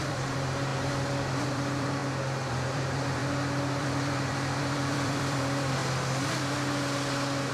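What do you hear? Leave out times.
Steady mechanical hum at one constant pitch, with no revving or change in speed.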